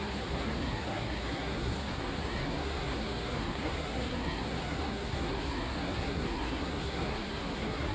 玉門關, 埔里鎮成功里 - stream
stream
Binaural recordings
Sony PCM D100+ Soundman OKM II